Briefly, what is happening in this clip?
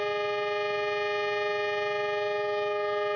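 A train's air horn sounding the departure signal as a steady chord.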